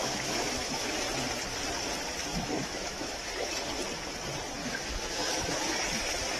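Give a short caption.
Sea water washing steadily against shoreline rocks, with a few small splashes and knocks.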